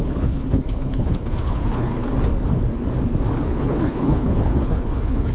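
Wind buffeting the microphone of a camera riding along on a fat bike, a steady low rumble with the bike's rolling noise on snowy trail, and a few light clicks about a second to two and a half seconds in.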